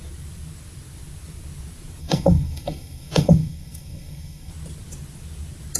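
Computer mouse clicking: two quick double clicks about a second apart midway, then a fainter single click near the end, over a faint low hum.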